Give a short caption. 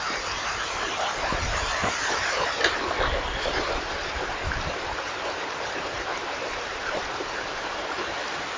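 Small woodland stream pouring down a series of rocky cascades: a steady rush of water.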